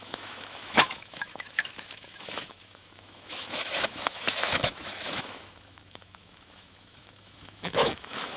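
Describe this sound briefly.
Snowshoe footsteps crunching in snow and split firewood clattering as it is set down.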